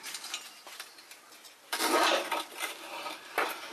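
Steel steering stem of a 1969 Honda CT70's front fork being lowered out through the frame's steering head tube, metal scraping and clinking against metal. There is a louder scrape about two seconds in and a sharp click near the end.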